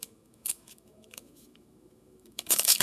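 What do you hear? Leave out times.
A foil trading-card pack being torn open by hand. A few faint crinkles and clicks.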